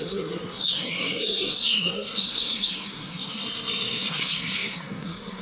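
Blue tit nestlings begging as the adult arrives to feed them: a dense chorus of high, overlapping chirps that starts about half a second in, is loudest in the middle and fades out about a second before the end.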